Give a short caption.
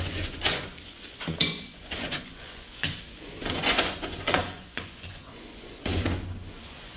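Paper-dry apple chips clicking and rattling as they are picked off plastic mesh dehydrator trays and dropped onto a plate, with the plastic trays knocking and clattering as they are lifted off the stack. The clicks come irregularly, with a couple of louder clattering spells.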